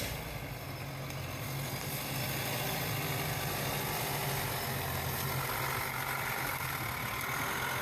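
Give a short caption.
Four-wheel-drive vehicle driving along a dirt track: steady low engine and tyre rumble with scattered knocks and rattles.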